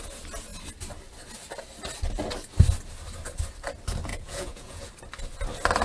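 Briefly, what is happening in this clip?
Hands handling a white cardboard card box.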